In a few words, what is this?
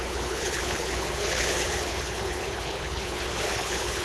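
wind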